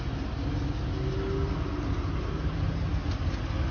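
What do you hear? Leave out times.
Ford Transit van's engine idling steadily.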